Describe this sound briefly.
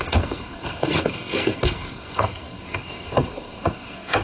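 Wooden boards being set down and shifted into place on a car's sleeping platform: a string of irregular knocks and taps, a few of them loud, over a steady high-pitched chirring of insects.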